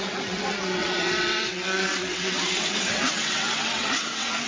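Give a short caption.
Several grass-track racing motorcycles running hard around the course.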